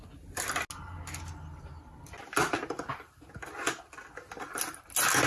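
Hands handling a Mini Brands plastic capsule ball, peeling and unwrapping it: crinkly rustles about half a second in and again near the end, with one sharp click about two and a half seconds in, the loudest sound.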